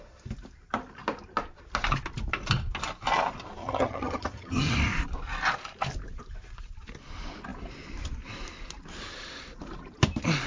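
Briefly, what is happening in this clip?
Irregular knocks and thumps of a wooden stick and a thrashing conger eel against a fibreglass boat deck and locker as the eel is handled.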